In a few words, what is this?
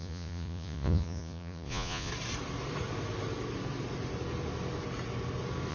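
car door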